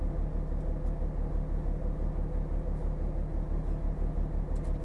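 Steady low rumble of a container ship's engine and machinery, pulsing about four times a second, heard on the open deck. A light click near the end as the steel deck door is worked.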